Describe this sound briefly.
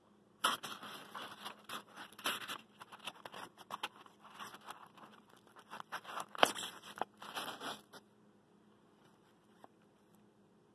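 Handling noise: irregular rustling, crunching and scraping of the plastic bag, fibre insulation and polystyrene foam packed around a small Stirling engine.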